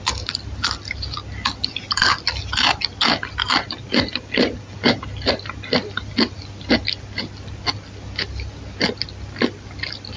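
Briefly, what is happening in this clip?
Close-up crunching bites and chewing of crisp toasted Roumi-cheese bread slices: a long run of sharp crackles.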